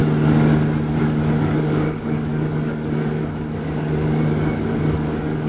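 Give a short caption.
Minibus engine humming steadily at cruising speed, with road and tyre noise, heard from inside the cabin.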